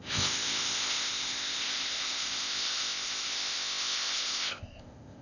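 A steady breath blown through an AccuMed breathalyzer's mouthpiece: a loud, even hiss for about four and a half seconds that cuts off abruptly. This is the breath sample for a blood-alcohol test.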